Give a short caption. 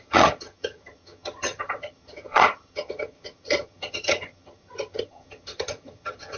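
Irregular sharp metallic clicks and taps of hand tools and bolts against the compressor's bolted end cover and housing during assembly.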